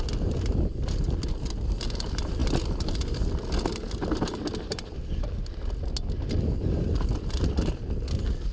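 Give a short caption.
GT Sanction full-suspension mountain bike ridden fast down a rough dirt and rock trail, heard close up from the rider's chest: a continuous low rumble of wind and tyres on the dirt, with constant rattling, clicks and knocks from the chain and frame over rocks and bumps.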